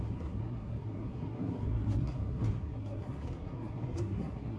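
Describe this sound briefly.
Cabin of a moving Bombardier Flexity Outlook low-floor streetcar: a steady low rumble of wheels on rail, with scattered clicks and knocks from the track and car body.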